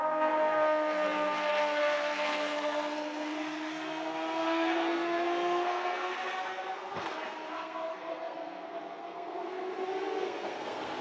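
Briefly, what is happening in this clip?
Ferrari FXX K Evo 6.3-litre naturally aspirated V12 race engines accelerating hard.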